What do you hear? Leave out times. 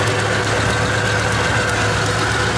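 Suzuki Mehran's three-cylinder petrol engine idling steadily with a misfire, which the workshop traces to the ignition coil wiring.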